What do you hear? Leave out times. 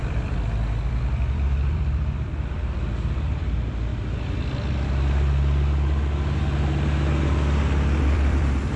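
Zetor tractors' diesel engines running as the tractors drive past one after another, a steady low engine drone that swells and fades as each one nears and goes by.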